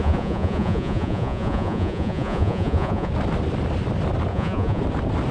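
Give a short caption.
Twin-turbo Nissan 350Z's 3.5-litre V6 accelerating hard.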